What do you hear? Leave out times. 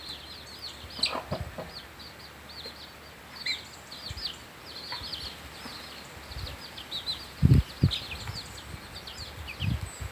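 Chicks peeping in quick, high cheeps throughout, with a mother hen clucking low now and then as they clamber over her.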